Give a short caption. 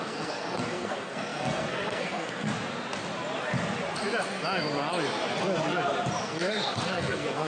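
Reverberant gymnasium hubbub of many voices chattering and calling out, with repeated smacks and bounces of volleyballs being hit on the courts.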